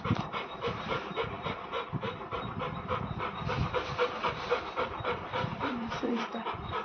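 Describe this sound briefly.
Yellow Labrador panting rapidly and evenly with its mouth open and tongue out.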